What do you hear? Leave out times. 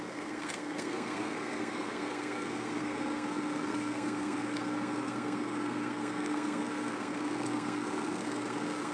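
LAZO automatic ramen machine (a "Han River ramen" cooker) running: a steady hum.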